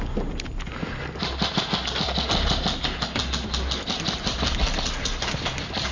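Footsteps and kit rattling as a player advances, with irregular clicks and knocks over a steady low wind rumble on the microphone.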